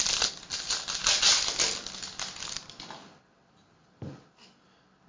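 Foil trading-card pack crinkling and tearing as it is ripped open and the cards are pulled out, for about three and a half seconds. A single soft knock follows a little over three and a half seconds in.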